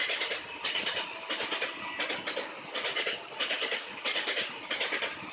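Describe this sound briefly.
Container freight train passing: the wagon wheels clatter over the rail joints in a quick, regular rhythm.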